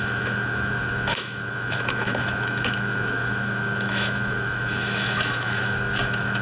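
Steady electrical hum with a fixed high whine, broken by one sharp click about a second in, then scattered light clicks and taps and a couple of brief soft rustles.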